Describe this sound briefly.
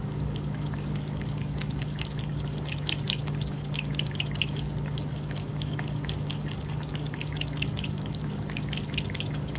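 An American Curl cat lapping water from a pet fountain: runs of quick, wet tongue-laps that come in bursts with pauses between. Under them runs the low, steady hum of the fountain's pump.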